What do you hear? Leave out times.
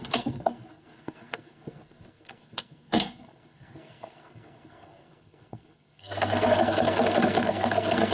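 Electric sewing machine stitching in four runs separated by short pauses.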